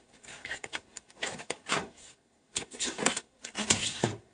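Papers and plastic sleeves rustling and the plastic tool case clattering as they are handled. The sound comes in irregular bursts with small clicks.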